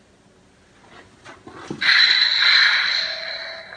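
Hasbro Black Series Kylo Ren Force FX toy lightsaber's ignition sound from its built-in speaker: after a few faint clicks, a sudden loud crackling rush with a thin high tone through it starts about halfway in and eases off over the last two seconds.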